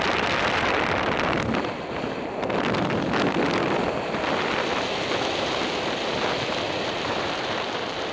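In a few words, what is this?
wind noise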